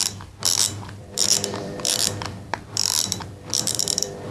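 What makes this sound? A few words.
rifle scope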